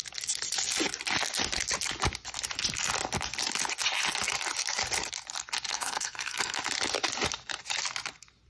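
Foil wrapper of a Magic: The Gathering collector booster pack torn open and crinkled by hand: a dense crackle of tearing foil that stops about eight seconds in.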